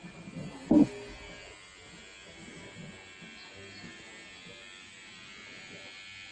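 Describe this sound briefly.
Cordless electric hair clippers running with a faint steady buzz while cutting a child's short hair.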